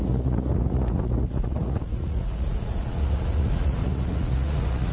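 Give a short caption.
Wind rushing over a microphone held out of a moving bus's window, with a steady low rumble from the bus.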